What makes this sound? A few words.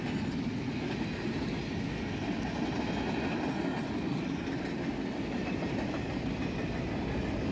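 freight train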